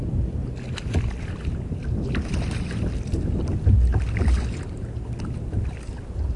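Wind rumbling on the microphone, with water sloshing against a kayak's hull and a few light knocks. The water swells twice, about halfway through and again near the two-thirds mark.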